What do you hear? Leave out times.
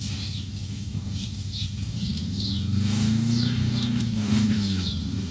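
Outdoor ambience of small birds chirping.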